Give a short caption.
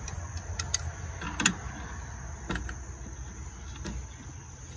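A few separate sharp metallic clicks of a hand tool working a nut on the throttle-cable fitting of a golf cart, over a low steady rumble.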